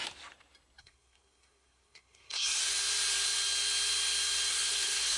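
Cordless drill boring a hole through a thin copper-coloured sheet-metal disc clamped in a vise. After a few faint handling clicks, the drill starts about two seconds in, runs steadily with a whine and stops abruptly near the end.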